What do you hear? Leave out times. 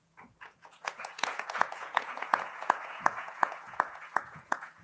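Audience applauding in a hall.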